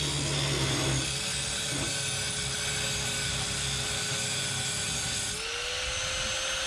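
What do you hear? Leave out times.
Angle grinder cutting through rusted exhaust bolts at the catalytic converter joint, a steady metal-grinding hiss over the motor's whine.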